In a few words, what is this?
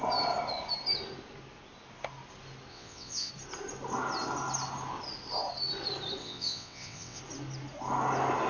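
breathing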